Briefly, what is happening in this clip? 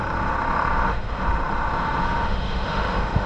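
Dirt bike engine running while riding, its note rising and falling several times as the throttle opens and closes, over a steady low wind rumble on the microphone.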